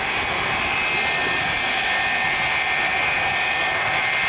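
McDonnell Douglas MD-83's tail-mounted Pratt & Whitney JT8D turbofans running as the airliner taxis. The sound is a steady jet roar with a high whine of several held tones on top, growing slightly louder.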